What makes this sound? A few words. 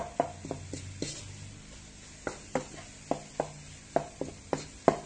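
stirring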